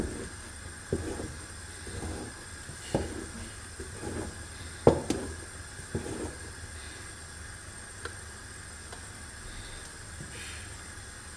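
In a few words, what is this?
stirring spoon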